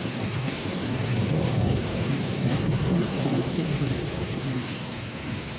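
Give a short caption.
Steady rain with rolling thunder.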